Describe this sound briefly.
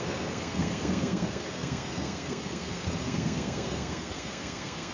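Heavy rain falling steadily throughout, with two peals of thunder.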